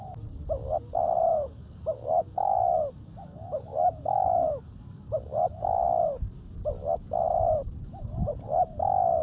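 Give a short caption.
Spotted dove cooing.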